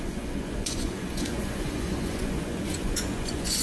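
Pliers being picked up and handled against a steel lure wire: a few sharp light metal clicks and a short scrape near the end, over a low steady hum.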